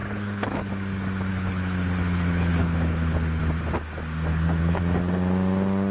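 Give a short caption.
Toyota Echo's 1.5-litre four-cylinder exhaust through a Scion xA TRD axle-back muffler, heard close at the tailpipe while driving.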